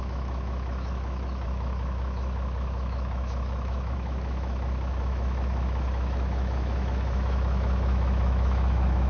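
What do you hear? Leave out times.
Hino bus's diesel engine idling with a steady low drone, growing louder and softer as the microphone moves along the body.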